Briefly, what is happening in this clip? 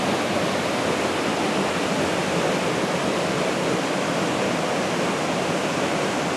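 Cherokee Falls pouring over rock into its pool: a loud, steady rush of falling water that does not change.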